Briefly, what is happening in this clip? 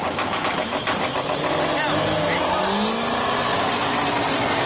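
Drag-race cars' engines at a dirt-strip start line.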